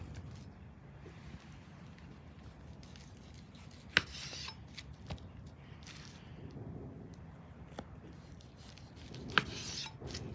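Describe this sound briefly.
Chef's knife slicing through raw beef tenderloin on a wooden cutting board, cutting it into filet mignon steaks: quiet cutting and handling sounds, with a few sharp taps of the knife and meat on the board.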